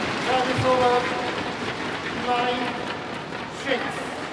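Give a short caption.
Badminton racket strings striking the shuttlecock.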